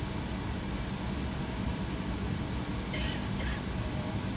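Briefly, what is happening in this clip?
Inside the cabin of an Embraer 170 taxiing, its General Electric CF34 turbofans at low taxi thrust.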